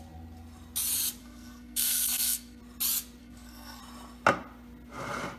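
Aerosol can of nonstick baking spray hissing in four short bursts as a glass loaf pan is coated, followed by one sharp knock and a brief rub near the end as the pan is set down on the stone countertop.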